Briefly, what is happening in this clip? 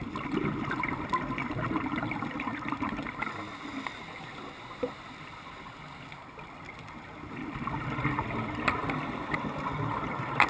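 Scuba diver breathing through a regulator, heard underwater.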